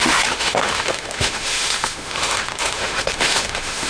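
A folded diamond painting canvas and its plastic packaging crinkling as they are handled and unfolded, with a few sharper crackles, the sharpest a little under a second in.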